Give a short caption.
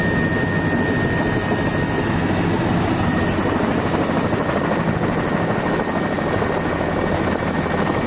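Tour helicopter in flight, heard from aboard with the doors off: a steady, loud rotor and engine noise with a thin, steady high whine over it.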